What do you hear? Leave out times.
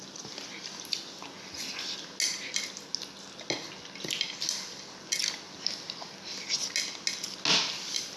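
Ceramic plate clinking and scraping under the fingers as rice and chicken adobo are eaten by hand: irregular small taps and clicks, a few sharper knocks among them.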